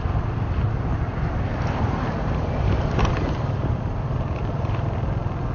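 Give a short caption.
Wind buffeting the microphone over the steady rumble of a moving road vehicle.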